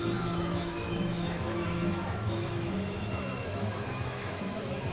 Ambient sounds of sea and people and amusements at Herne Bay, Kent, UK in the last week of July 2021. Things were probably a little quieter than usual because of coronavirus even if the official lockdown ended a week or so earlier.
Herne-Bay, ambient, field-recording, seaside